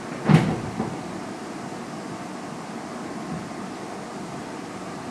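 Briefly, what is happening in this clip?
Steady hum inside a stopped commuter train car.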